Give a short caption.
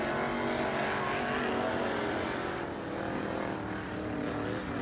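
WISSOTA Midwest Modified dirt-track race cars' V8 engines running hard at racing speed, the sound swelling and easing as cars go by, with a few brief dips in loudness.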